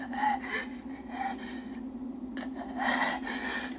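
A person making breathy gasps and whispered sounds close to a microphone, in a few short bursts, over a steady low hum.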